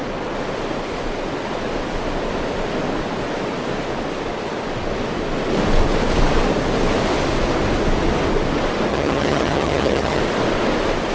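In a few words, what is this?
ocean waves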